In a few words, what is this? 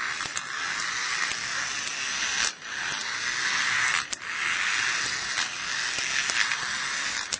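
toy car motor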